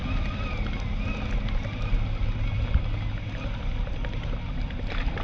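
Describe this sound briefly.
Boat motor running low and steady.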